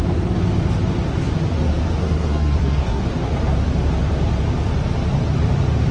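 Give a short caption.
Engine and road noise heard inside the cabin of a moving Gillig Low Floor transit bus: a steady low rumble whose pitch shifts a little as the bus drives on.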